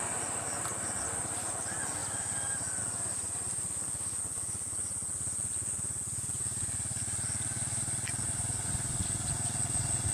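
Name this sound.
motorcycle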